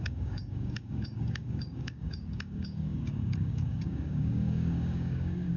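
Zippo lighter's hinged lid flipped open and snapped shut over and over, a quick train of sharp metallic clicks, each with a short high ping, about three a second, stopping about four seconds in.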